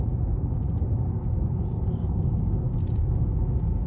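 Steady low road and engine rumble heard from inside the cabin of a car travelling along a road.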